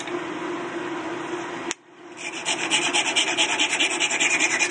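Japanese pull saw cutting through a wooden dowel in quick, even strokes, about four a second, starting about two seconds in; a fainter steady noise comes before it.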